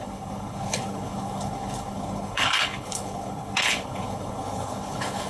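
Small game pieces clicking and clattering as they are picked up and set down on the board: a light click about a second in, then two louder short clatters near the middle and a few faint clicks after.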